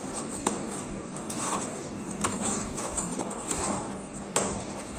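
Kabaddi players moving on a foam mat indoors: a few sharp slaps and footfalls, about five in all, over a faint murmur of voices.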